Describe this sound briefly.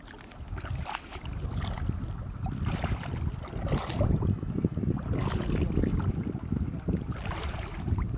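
Wind buffeting the microphone, a continuous low rumble.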